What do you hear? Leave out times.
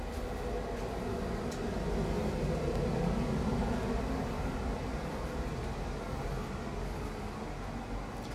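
Basement heating boiler running.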